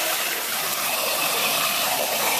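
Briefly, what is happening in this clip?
Bathtub faucet running steadily, its stream of water pouring and splashing into the tub.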